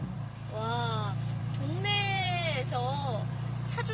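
Stage-3 JB4-tuned BMW M4's twin-turbo straight-six idling steadily with its exhaust valves open, heard from inside the cabin as a deep, even drone that settles in about half a second in.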